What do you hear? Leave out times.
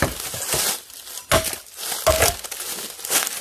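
Irregular sharp cracks and knocks with crinkling rustles between them.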